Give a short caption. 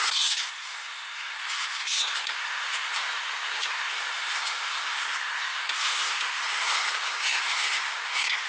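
Scattered metal clinks and knocks, with handling noise, as a folding bow saw and a perforated steel stove panel are handled and set against a log.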